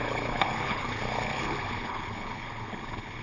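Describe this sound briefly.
Quad bike (ATV) engine running while riding, with a few sharp knocks.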